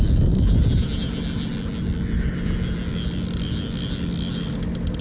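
A boat's motor running with a steady low rumble and hum. A louder, low surge of noise comes in the first second.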